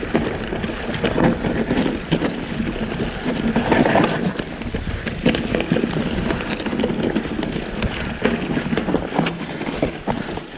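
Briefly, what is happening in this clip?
Mountain bike riding down a dry dirt and pine-needle singletrack: steady tyre noise over loose ground, with many short knocks and rattles from the bike going over rocks and roots.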